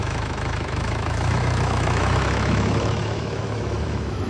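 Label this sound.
tractor engine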